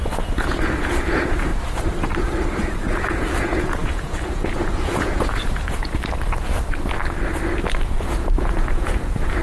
“Sunsetsound 2020, Levice” a soundwalk in four movements: September 5th & December 21st 2020. SCROLL DOWN FOR MORE INFOS - “Sunsetsound 2020, Levice” a soundwalk in four movements: third Movement
Cuneo, Piemonte, Italia, December 2020